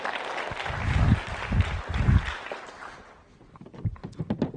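Audience applauding, dying away about three seconds in, followed by a few footsteps on the stage.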